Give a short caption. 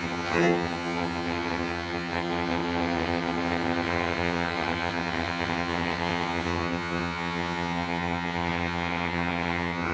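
Steady rumble of a fire engine idling.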